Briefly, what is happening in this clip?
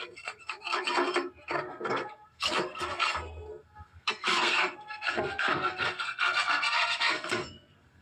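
Wooden spatula scraping repeatedly against a clay dosa tava as it is worked under the edge of a dosa to loosen it. The scrapes come in rasping bursts.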